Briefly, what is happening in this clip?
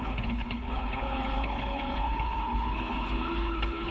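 Side-by-side UTV engine running while driving a dirt trail, its pitch rising and falling with the throttle over a heavy low rumble.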